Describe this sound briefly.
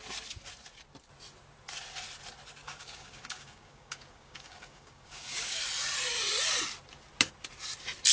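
Hands working a sheet of carbon-fibre-pattern vinyl and its paper backing on a plastic cutting mat.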